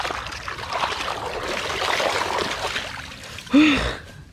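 Bare feet squelching and splashing through muddy rice-paddy water for about three seconds, then a short, loud rise-and-fall vocal cry near the end.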